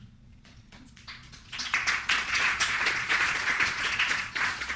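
Audience applauding: a few scattered claps at first, swelling to full applause from about two seconds in, then dropping off at the end.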